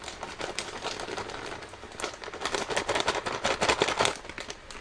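Plastic bag of dry groundbait crinkling and rustling as the powder is shaken out into a bowl, in a dense run of crackles through the middle.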